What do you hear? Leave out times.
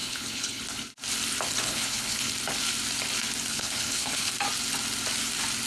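Diced red onion sizzling in hot oil in a nonstick frying pan, stirred with a wooden spatula, a steady hiss with scattered small crackles.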